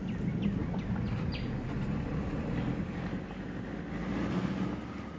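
Engine and road noise of a moving vehicle heard from inside: a steady low rumble. A few brief high chirps come in the first couple of seconds.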